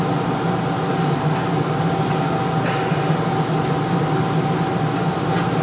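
Steady mechanical hum with a constant tone, as of a fan or motor running, with a faint brief rustle about three seconds in.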